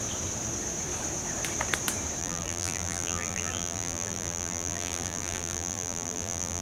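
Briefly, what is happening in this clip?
A steady, high-pitched insect drone fills the forest, with a few sharp clicks and faint short chirps scattered through it.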